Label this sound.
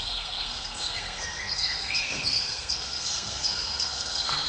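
nature ambience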